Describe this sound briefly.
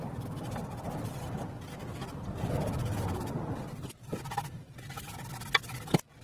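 A cloth and brush rubbing and scraping a liquid finish over a wooden box, with scattered sharp clicks and knocks as the box and brush are handled.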